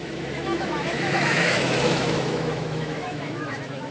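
A motor vehicle passing close by: its noise swells to a peak about halfway through and fades, over the chatter of a crowd.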